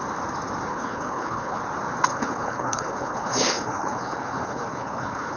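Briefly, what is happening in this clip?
Steady low outdoor hiss of open-air river ambience.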